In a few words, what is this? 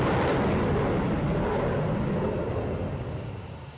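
jet engine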